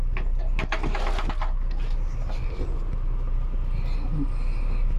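Clattering and rustling as things are picked up and handled, strongest in a burst of about a second near the start, over a loud steady low hum.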